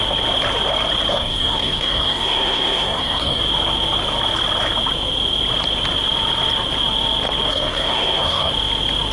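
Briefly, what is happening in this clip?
Crickets trilling in one steady, unbroken high note, with soft water splashing as a child swims in a pool.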